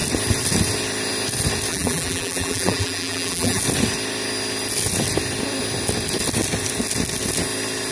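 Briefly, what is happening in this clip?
Vacuum cleaner running steadily through a hose nozzle.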